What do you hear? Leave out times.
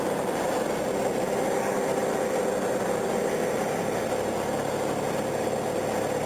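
Single-engine light aircraft's engine and propeller heard from inside the cockpit: a loud, steady drone.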